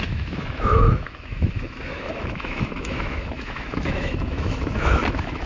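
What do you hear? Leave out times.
A Giant Reign Advance full-suspension mountain bike descending a dirt trail at race pace, heard from a chin-mounted helmet camera: wind buffeting the microphone over the rolling tyres, with constant rattles and knocks from the bike over rough ground and a few short louder bursts.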